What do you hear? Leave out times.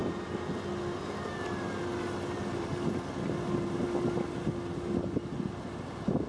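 Old army vehicles, an ambulance truck and jeeps, driving past one after another, their engines giving a continuous hum.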